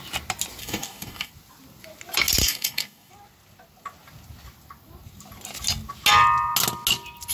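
Metal tool clinks from a socket wrench on the ABS wheel speed sensor's retaining bolt: scattered light clicks, a sharp knock about two and a half seconds in, and a ringing metallic clink a little after six seconds.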